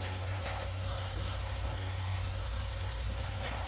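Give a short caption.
Diesel engines of hydraulic excavators running steadily at a distance, with irregular sharp clanks and knocks as the buckets and booms work the earth. A steady high-pitched hiss runs over it.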